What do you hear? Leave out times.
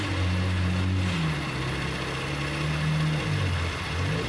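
A 2008 Mitsubishi Lancer Evolution X's turbocharged 2.0-litre four-cylinder, breathing through an aftermarket Buschur catback exhaust, revving up and dropping back again and again as the car slides through snow in donuts and drifts.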